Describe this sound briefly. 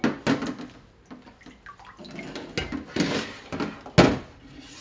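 Flexible gastroscope lifted out of a sink of disinfectant: water splashing and dripping off the insertion tube, with knocks as it is handled.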